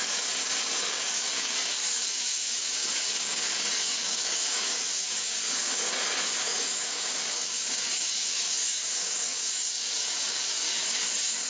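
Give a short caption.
Oxy-acetylene torch flame burning with a steady hiss while preheating thick steel before welding.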